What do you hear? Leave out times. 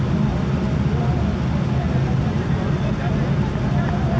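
Steady low outdoor rumble at a cricket ground.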